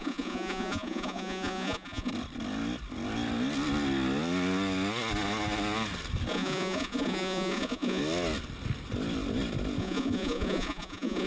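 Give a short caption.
KTM 300 EXC two-stroke single-cylinder engine being ridden hard, revving up and falling off again over and over as the throttle is worked. A few sharp knocks come through the noise.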